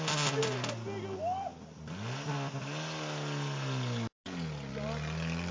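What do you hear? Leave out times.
1990 Ford Escort Pony's four-cylinder engine revving as the car pulls away and drives past.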